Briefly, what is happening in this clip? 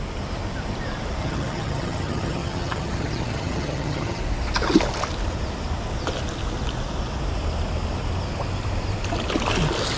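Steady low rumbling outdoor noise, with a handful of brief sharp clicks spread through it.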